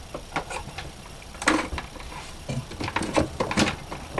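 Scattered light clicks and knocks of wires and terminal hardware being handled at a boat's electrical panel.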